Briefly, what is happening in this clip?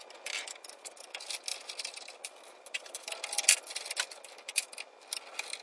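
Scattered light metallic clicks and rattles of a hex key, wrench and small mounting bolts as the X-Carve's stepper motors are unbolted.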